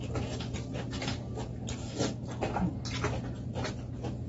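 Soft crinkling and small crackles of fresh lettuce leaves being handled and folded into a wrap, over a steady low hum.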